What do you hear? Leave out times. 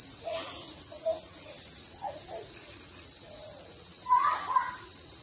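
Steady high-pitched insect drone of chirring insects.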